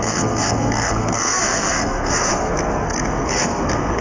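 Salmon fly reel's ratchet buzzing in short irregular bursts as a hooked salmon pulls line from the bent rod, with a steady low rumble of wind and river underneath.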